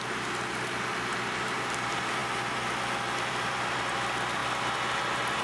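Tractor running steadily, its engine hum under a loud, even rushing noise that holds without change.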